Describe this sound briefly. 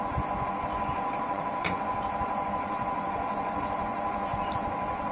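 Steady electrical hum made of several even tones, with a handful of faint, sharp clicks scattered through it from a knife peeling a mango.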